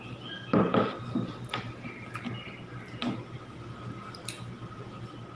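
A ceramic bowl is set down on a table with a sharp double knock about half a second in. Scattered faint clicks and soft mouth sounds of eating with the fingers and chewing follow.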